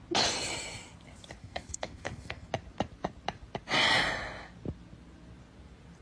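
A dog breathing hard through its nose: a sharp huff, a run of about a dozen quick sniffs, then a second long huff.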